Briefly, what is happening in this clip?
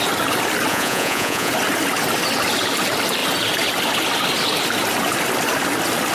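Steady running water, like a stream trickling, going on without a break.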